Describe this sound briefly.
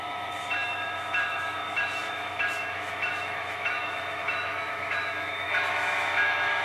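Sound decoder of an HO scale EMD SD70ACe model diesel locomotive playing a prime mover running steadily and a bell ringing rapidly. The horn sounds several times mid-way.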